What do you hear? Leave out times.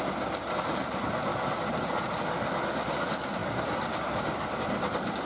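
Landini 8860 tractor's Perkins 4.1-litre four-cylinder diesel engine running steadily under load, with its rear rotary tiller churning dry stubble soil.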